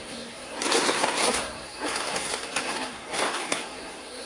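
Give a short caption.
Bissell upright vacuum cleaner running with a steady motor hum as it is pushed back and forth over carpet, sucking up plastic bottle caps and fake coins.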